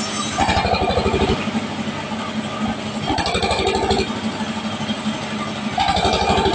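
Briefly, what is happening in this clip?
Sawmill band saw and its drive engine running with a steady hum, the blade ripping a wooden plank lengthwise.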